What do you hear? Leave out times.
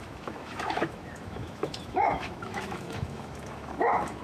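Water splashing and dripping in a plastic tub as capuchin monkeys move about in their bath.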